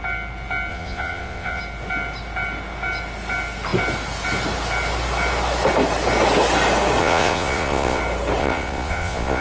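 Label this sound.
level crossing bell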